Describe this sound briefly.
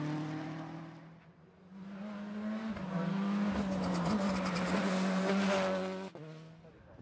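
Rally cars racing past one after another, three separate pass-bys, each swelling and fading. The engines rev hard through the gears, with pitch dropping on lifts and downshifts and climbing again under acceleration.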